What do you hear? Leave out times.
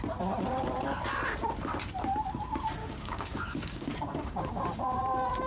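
Domestic hens clucking, short pitched calls that come on and off again and again.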